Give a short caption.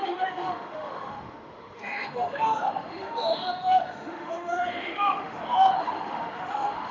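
Echoing background of a large gym hall during a wrestling match: a continuous mix of distant voices from coaches and spectators, with scattered thumps of wrestlers on the mats.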